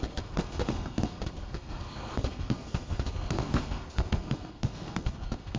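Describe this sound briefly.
Aerial fireworks display: shells bursting in rapid, overlapping bangs mixed with crackling stars.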